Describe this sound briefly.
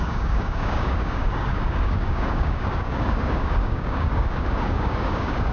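Steady road noise of a car driving at speed on a highway: tyre and wind noise, heavy in the low end.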